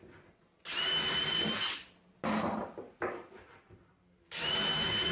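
Cordless drill boring holes through small wooden blocks: two runs of about a second each, the motor giving a steady high whine, one about half a second in and another near the end. Between them a sharp knock and a few small clicks as the blocks are handled.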